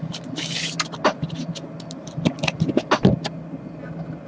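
A sports card being slid into a rigid plastic toploader: a brief soft sliding hiss, then scattered light clicks and scrapes of plastic and card handling, the sharpest click a little past three seconds in.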